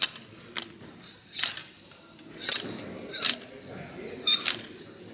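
Metal hanger hooks scraping and clinking along a metal clothes rail as garments are pushed aside one after another, a sharp clink or scrape roughly once a second.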